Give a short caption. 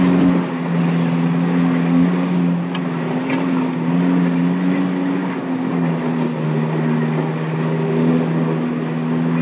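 Off-road vehicle engine running under load as it drives a rough, muddy track, heard from inside the cabin. Its note rises and falls with the throttle.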